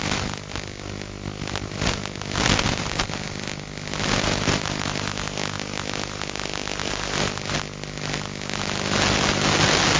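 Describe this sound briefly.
Hiss and static from an analog 5.8 GHz FPV video receiver, with a faint steady hum underneath.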